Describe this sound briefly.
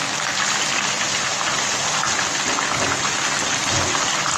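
Chicken and vegetable shashlik pieces shallow-frying in hot oil in a pan: a steady sizzle, the oil well heated and the frying in full swing.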